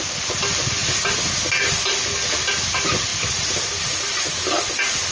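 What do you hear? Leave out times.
Small onions, green chillies, tomatoes and curry leaves sizzling in hot oil in an aluminium pot while a metal ladle stirs and sautés them, clinking and scraping against the pot.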